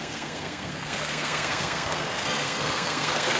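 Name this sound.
waves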